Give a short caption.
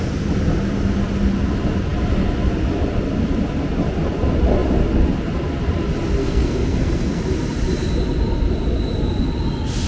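Seoul Subway Line 1 electric train moving along the platform.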